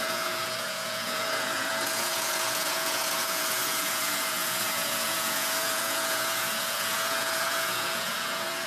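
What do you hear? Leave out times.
Hoover Elite Rewind upright vacuum running steadily over sand-strewn carpet, its motor hum carrying several steady tones.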